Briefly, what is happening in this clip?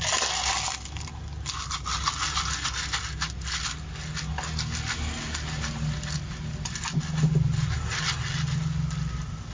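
Ice crackling and rattling in a plastic cup of iced drink as the cup is handled, with irregular crunchy clatters.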